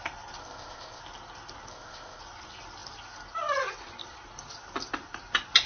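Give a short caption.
Handheld shower head running.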